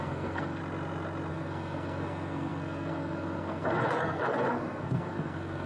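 Backhoe loader's diesel engine running steadily at low revs. About four seconds in there is a brief burst of louder noise, then a single knock about a second later.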